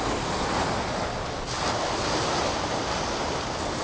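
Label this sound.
ocean waves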